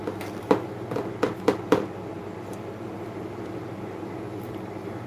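Several light, sharp clicks and taps in the first half, from handling a phone, over a steady low room hum.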